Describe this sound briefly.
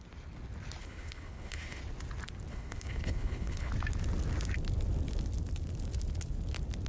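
Wood fire of freshly lit split kindling catching and burning.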